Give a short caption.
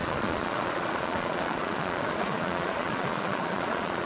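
Steady rush of a shallow rocky stream pouring over small rock cascades.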